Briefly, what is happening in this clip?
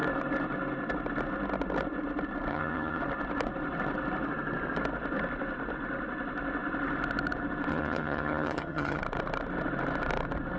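Royal Enfield Classic 350's single-cylinder engine running steadily at riding speed, heard from on the bike.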